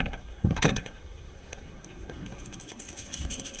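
Fishing tackle being handled: a few sharp knocks and clicks in the first second as a rig is picked up, then light metallic jingling of the terminal tackle, over a steady low hum.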